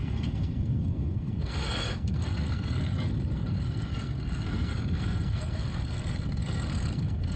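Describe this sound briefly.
Steady low rush of wind and water on a sailing yacht under sail, with occasional mechanical clicks and rattles from the deck gear.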